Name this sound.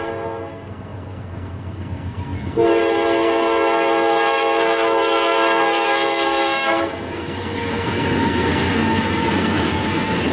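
train horn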